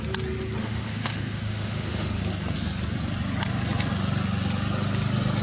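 A motor engine runs with a steady low hum. A few sharp clicks come in the first second or so, and a brief high squeak about two and a half seconds in.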